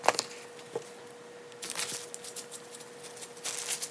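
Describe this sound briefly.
A disposable plastic glove crinkling and rustling as a hand works seasoning into raw chicken pieces, with scattered sharp clicks and knocks.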